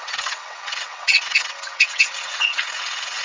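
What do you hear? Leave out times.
Small hand file rasping across the edge of a brass piece clamped in a vise, cutting decorative notches.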